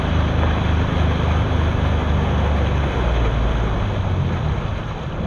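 Speedboat engine running at speed under the rush of water and spray along the hull, with wind buffeting the microphone. The low engine note changes about four and a half seconds in.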